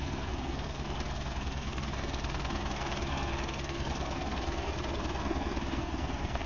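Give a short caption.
AS350 AStar helicopter hovering low and setting down on its skids.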